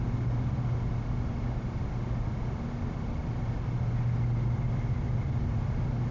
Field in Sandy - Outside Sandy/Elks Bugling
Empty field near dusk on a cool early fall day. Caught some elks running and bugling.